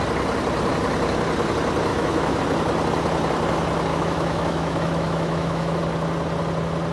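Mack truck's diesel engine idling steadily with an even low hum.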